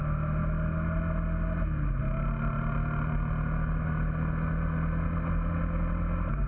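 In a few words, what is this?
ATV engine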